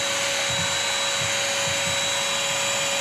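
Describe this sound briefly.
Bissell CrossWave wet/dry vacuum running with a steady high motor whine as its brush roll scrubs and sucks up a wet mess of melted ice cream on tile.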